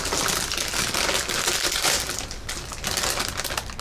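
Crinkling of a Smartfood popcorn snack bag being opened and handled, a dense crackle loudest about two seconds in.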